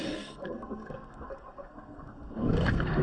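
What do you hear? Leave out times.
Scuba diver breathing through a regulator underwater. Each breath is a short hiss on the inhale.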